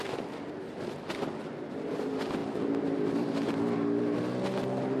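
Phone in a pocket, with fabric rubbing and knocking on the microphone. From about two seconds in, a motor vehicle's engine hum comes through and grows louder.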